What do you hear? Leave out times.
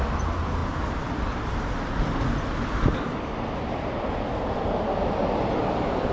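Street traffic: cars running along the road in a steady rumble.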